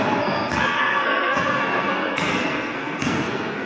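Basketball thumping on a gym floor, a few scattered strikes, over the steady noise of play in the hall.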